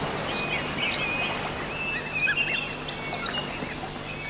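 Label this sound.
bird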